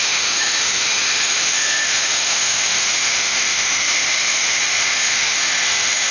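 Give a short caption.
Angle grinder with a cut-off disc cutting into a rusty truck spring steel bar, a steady high whine with the hiss of the disc in the steel.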